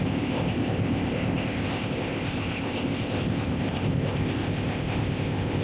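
Passenger train running at speed, a steady loud rumble and rush of wheels on rails heard from inside the coach at the window.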